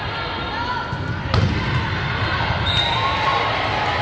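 A volleyball struck hard once, about one and a half seconds in, over the voices of players and spectators in the gym. A short high squeak sounds near the three-second mark.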